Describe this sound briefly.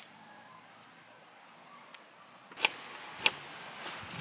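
Kitchen knife cutting red onion on a wooden cutting board: faint light taps and clicks.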